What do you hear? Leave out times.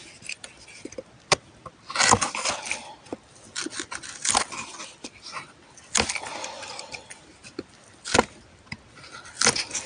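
Knife cutting and shaving dry wood, trimming a small wooden cup cut from a log round.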